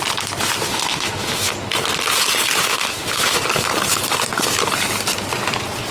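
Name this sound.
bag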